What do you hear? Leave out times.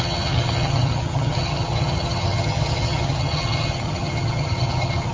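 Kubota M9000 tractor's four-cylinder diesel engine running steadily while its front loader pushes a pickup truck.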